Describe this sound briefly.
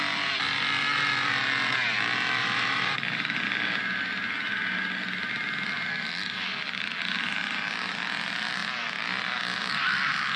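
Two-stroke chainsaw running and revving up and down.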